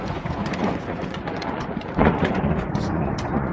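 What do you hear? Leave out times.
Thunder from a close lightning strike.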